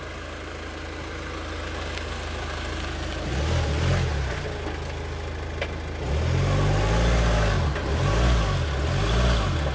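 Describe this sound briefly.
Suzuki Grand Vitara's 1.9 DDiS turbodiesel engine running as the SUV drives and manoeuvres, the revs rising and falling several times.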